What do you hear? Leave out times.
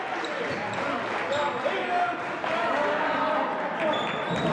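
Basketball game in a gym.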